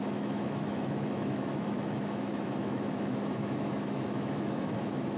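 Steady hum and even rush of air inside a semi-truck cab, with a constant low tone under it.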